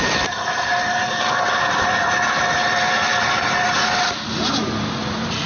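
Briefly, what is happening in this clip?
Kjellberg SmartFocus 200 plasma torch cutting steel plate: a loud, steady hiss of the arc and gas with high whining tones over it. The sound breaks off and starts again a few times as one cut ends and the next begins.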